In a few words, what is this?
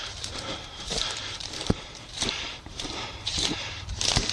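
airsoft gun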